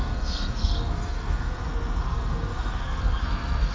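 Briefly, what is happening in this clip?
American robin nestlings begging in the nest.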